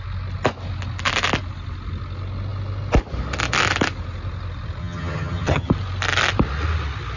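Consumer aerial fireworks going off: about six sharp bangs as shots break overhead, with hissing, crackling tails rising between them.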